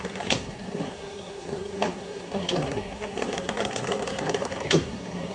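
A small machine running with a steady hum and fast, fine mechanical ticking, with four sharper clicks spread through it.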